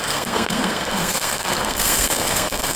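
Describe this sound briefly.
Small campfire of bark and twigs catching: a faint steady hiss with scattered sharp crackles and pops, three of them standing out clearly.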